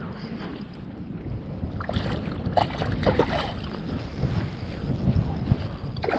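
Wind rumbling on the microphone over small waves lapping at the lake's edge, with a few short splashy noises about one and a half to two and a half seconds in.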